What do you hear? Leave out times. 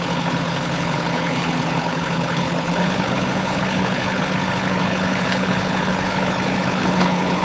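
Scat Trak 1500 Turbo skid steer's engine running steadily as it drives a hydraulic post-hole auger into the ground.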